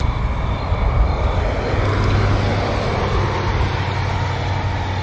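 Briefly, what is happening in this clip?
Street traffic ambience.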